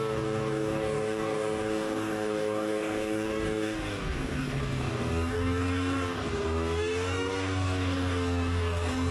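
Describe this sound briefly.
Single-cylinder 250cc two-stroke engine of a 1972 Polaris Colt race snowmobile running under way, its pitch dropping and climbing again several times as the throttle is eased off and opened. It is on an early test run after a rebuild, and the owner felt the engine still needed carburettor tuning.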